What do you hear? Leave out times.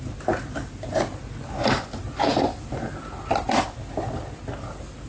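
Small plastic cabinet doors of a toy kitchen being swung shut by hand: a series of light clicks and taps.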